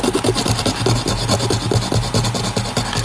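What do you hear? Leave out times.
Cotton swab wet with cleaning solvent scrubbing a CD player's circuit board, a quiet, fast, irregular scratching.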